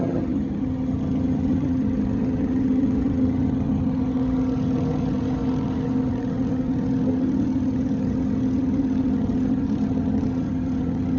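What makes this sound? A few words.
ATV engine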